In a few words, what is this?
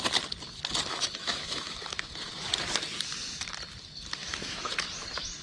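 leaf litter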